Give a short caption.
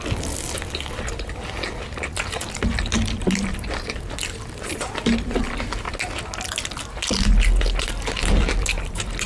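Close-up eating sounds: biting and chewing fried samosas and raw green chillies, with many short, crisp crunches. There are a few dull low thumps.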